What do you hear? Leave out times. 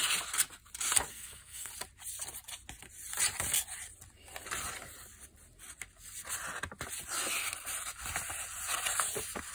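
Pages of a junk journal made from an altered Reader's Digest, old book paper and glossy magazine inserts, being turned and handled by hand: irregular, soft paper rustling and crinkling.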